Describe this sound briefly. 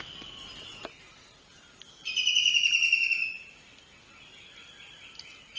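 A bird calling over and over.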